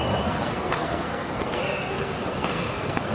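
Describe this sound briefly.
Badminton play in a large, echoing hall.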